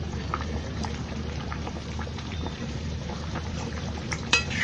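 Egg curry gravy bubbling at a simmer in a steel kadhai, with eggs poaching in it, making many small scattered pops. A few sharper clicks from the steel ladle against the pan come about four and a half seconds in.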